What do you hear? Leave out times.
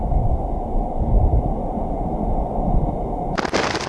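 Storm wind buffeting the microphone over a muffled rush of water as a cruise ship's deck pool sloshes and spills over in heavy seas.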